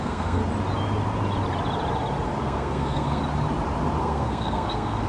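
Steady low outdoor rumble, with a few faint, short high chirps over it.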